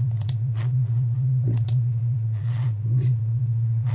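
Steady low electrical hum on the recording, with a few faint mouse clicks on top.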